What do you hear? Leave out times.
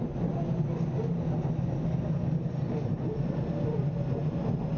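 Interior running noise of a JR Central 313 series 8000-subseries electric train, recorded at the car end of motor car KuMoHa 313-8502: a steady rumble of the train at speed, with faint tones that drift slowly lower in pitch.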